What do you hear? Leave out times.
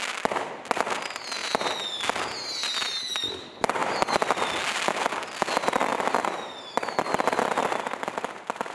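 Black Mamba 604-shot, 0.6-inch fireworks cake firing in rapid volleys: a dense run of launch pops and crackling bursts, with repeated clusters of falling whistles.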